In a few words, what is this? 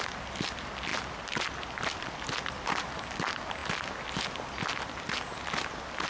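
footsteps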